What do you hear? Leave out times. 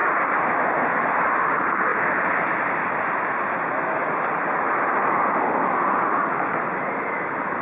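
Steady rushing noise, partly wind on the microphone, as a DR class 52.8 steam locomotive runs away along curved yard track.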